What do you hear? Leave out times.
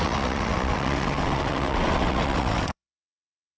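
Road traffic: cars passing.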